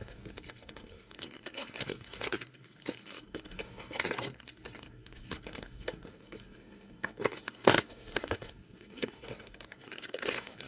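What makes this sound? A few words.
card packs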